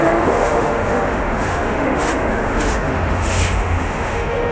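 City street ambience: a steady low rumble of traffic with a general urban hum.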